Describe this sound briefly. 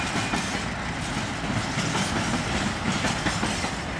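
Ballast hopper wagons rolling past, a steady rumble and clatter of wheels on the rails.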